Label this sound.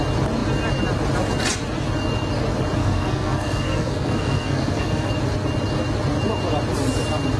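fire engine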